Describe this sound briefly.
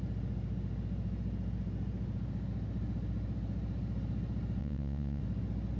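Steady, unchanging drone of a light high-wing airplane's engine and propeller in cruise, heard from inside the cabin.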